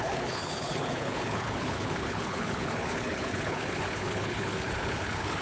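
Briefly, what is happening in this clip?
Engines of a line of vintage tractors running at low speed as they drive past one after another, a steady low engine sound.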